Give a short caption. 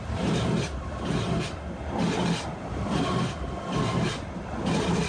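A Kinkisharyo P3010 light-rail car running directly over the microphone.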